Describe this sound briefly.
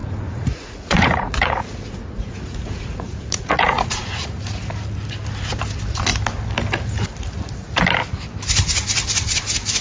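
Raw-chicken prep: a few sharp snips of poultry shears through the bird.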